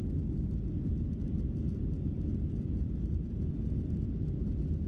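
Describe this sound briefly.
Airliner cabin noise in flight: a steady low rumble of engines and airflow, with a faint high engine whine above it.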